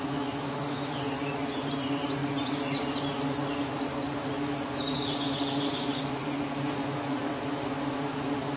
South Frontenac, ON, Canada - Black Locust tree with bees & birds
An enormous black locust tree covered in white blossoms, being enjoyed by thousands of bees. Zoom H2n underneath tree, facing upwards. Birds sing. An airplane passes. Screen doors are heard in the distance.
Battersea, ON, Canada, 4 June 2016